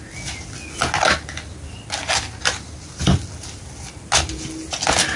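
A deck of divination cards being handled: a card laid down on a cloth-covered table, then the deck shuffled between the hands, giving faint scattered snaps and clicks, the sharpest about a second in and again a little after three seconds.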